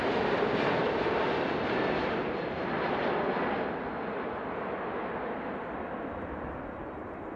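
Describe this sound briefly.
Boeing 767 freighter's jet engines on final approach, passing low overhead.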